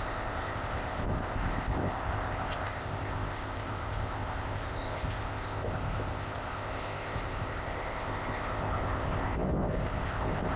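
A semi truck's diesel engine running steadily at low speed as the rig is eased around a tight curve, heard from inside the cab, with the level rising a little near the end.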